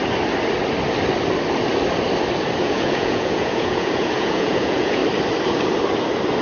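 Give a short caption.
Sea surf breaking and washing up a sandy beach: a steady rushing noise.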